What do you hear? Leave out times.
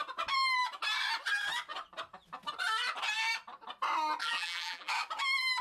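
A flock of chickens clucking and calling, many short overlapping calls with brief lulls.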